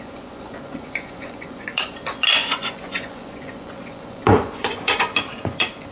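Metal eating utensil clinking and scraping against a dish in two short flurries of sharp clinks, with one heavier knock about four seconds in.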